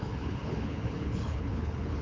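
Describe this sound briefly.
Metro Trains Melbourne High Capacity Metro Train electric sets running through station platforms.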